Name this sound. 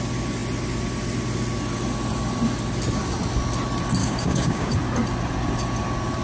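machine hum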